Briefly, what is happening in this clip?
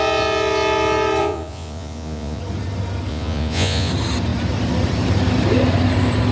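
Norfolk Southern diesel locomotive air horn sounding a chord of several tones.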